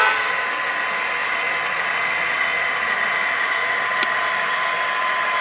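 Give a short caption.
The sound system of an MTH HO scale CSX diesel locomotive model sounds its multi-tone horn.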